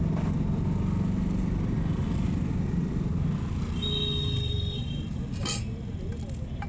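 Street traffic noise, with a vehicle engine running close by as a steady low rumble. A short steady high tone sounds about four seconds in, and a few sharp clicks come near the end.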